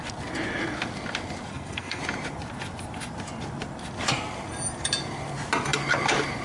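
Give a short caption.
Light metallic clicks and clinks of the oil-tank drain plug on a Polaris Sportsman 500 HO ATV being threaded back in by hand.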